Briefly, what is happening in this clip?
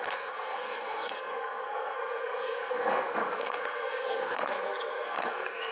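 Metal CV joint parts being handled and set down on cardboard: scattered sharp clicks and knocks.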